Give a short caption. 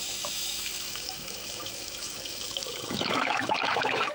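Underwater ambience with faint crackling clicks.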